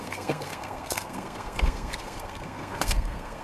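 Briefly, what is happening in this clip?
Sharp knocks and clatter as a plastic crab trap is handled and re-baited with fish pieces on a boat's deck, with about five distinct knocks.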